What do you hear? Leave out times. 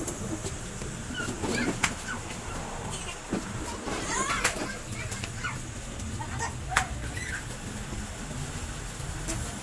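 Outdoor background noise with faint voices and a few short, high chirps scattered through it.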